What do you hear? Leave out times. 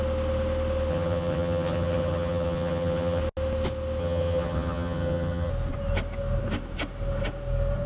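Excavator running, its engine a steady drone with a constant whine over it, heard from a camera on the bucket so the audio is rattly.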